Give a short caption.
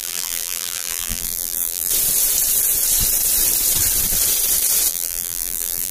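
Waterfall rushing over boulders.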